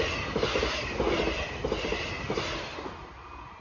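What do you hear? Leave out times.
Class 159 diesel multiple unit passing close by at speed.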